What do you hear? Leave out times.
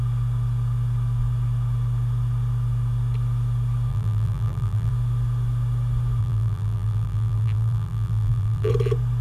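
Seagate Barracuda 7200.7 3.5-inch 7,200 RPM hard drive running at full speed with a steady hum, broken by a few faint clicks.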